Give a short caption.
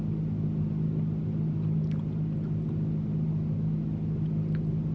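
Steady low mechanical hum, like a room fan or ventilation running, with a few faint clicks of a person chewing a bite of toast sandwich.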